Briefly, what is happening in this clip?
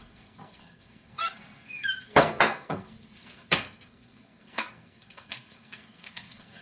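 Dishes clattering on a kitchen counter.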